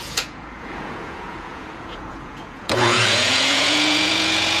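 DeWalt miter saw switched on about three seconds in, its motor whining up to full speed and then running steadily as the spinning blade goes into an MDF board. Before that, only a faint background with a couple of light clicks.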